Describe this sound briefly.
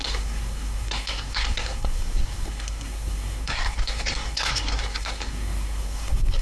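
Typing on a computer keyboard: several short bursts of quick key clicks with pauses between them, over a low steady hum.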